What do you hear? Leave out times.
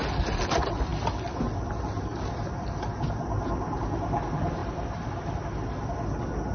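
Thin foam pool-floor underlay sheets being handled and dragged on concrete.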